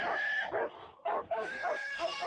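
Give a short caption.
Hunting dogs barking and yipping around a hog they have caught, as the hog gives two long, steady, high-pitched squeals.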